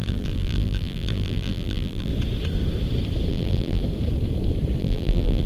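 Wind buffeting an action camera's microphone during a bicycle ride, a steady low rumble, with the crackle of the tyres rolling over a gravel track and small rattles from the bike.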